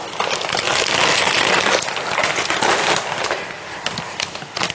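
Crinkling of a plastic cracker sleeve as crackers are pulled out, loudest for about a second near the start, then quieter rustling with a few light taps of crackers set down on a wooden board.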